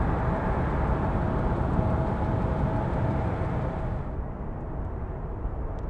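Jet airliner engines running on landing approach: a steady roar with a faint whine. About halfway through, the sound cuts abruptly to a quieter, duller rumble of an Airbus A330-243 on final approach.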